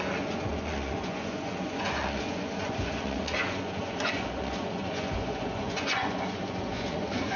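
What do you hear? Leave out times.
A metal cooking utensil scraping and clinking against a pan of cooked chow mein noodles several times, over a steady background noise.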